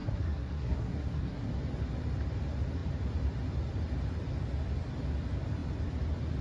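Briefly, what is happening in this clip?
Steady rushing cabin noise on an Airbus A320 flight deck in flight, mostly a deep low rumble, even and unchanging throughout.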